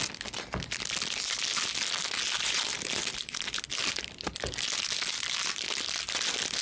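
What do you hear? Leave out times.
Foil trading-card pack wrappers crinkling almost without a break as packs are handled and opened.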